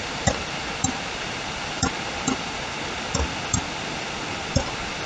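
Computer mouse left button clicking faintly about six times at uneven intervals, the clicks of strokes with Blender's hair comb brush.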